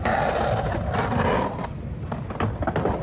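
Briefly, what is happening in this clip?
Skateboard on concrete.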